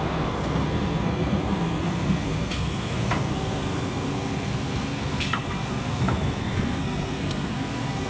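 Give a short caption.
Horizontal stretch-wrapping machine running, a steady mechanical hum from its motors and conveyor with a faint whine.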